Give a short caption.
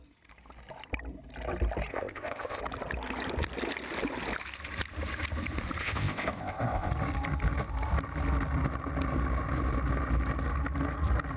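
Water churning and gurgling over a ski-mounted action camera that is largely under water, broken by several muffled lulls.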